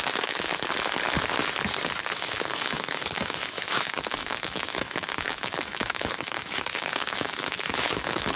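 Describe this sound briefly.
Steady rain falling: an even hiss made up of many small drop impacts.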